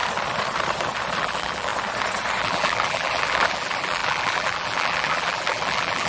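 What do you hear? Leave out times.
Steady rushing noise of a passenger train in motion, heard from on board: wheels on the rails and air rushing past, with a fine crackle over a low rumble.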